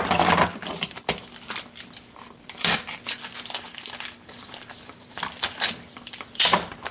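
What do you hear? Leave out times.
Plastic blister packaging and its cardboard backing being crinkled and pulled open by hand.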